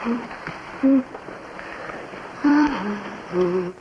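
A woman humming a tune to herself, in a series of short held notes that step up and down in pitch.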